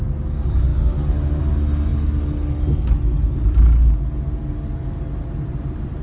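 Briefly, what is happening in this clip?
Steady low rumble of a car driving, engine and tyre noise heard from inside the cabin.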